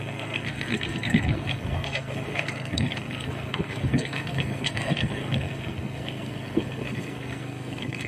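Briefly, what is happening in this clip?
Small motorcycle engine running at a steady low speed, with rattling and a few sharper knocks from the bike jolting over a rough dirt track.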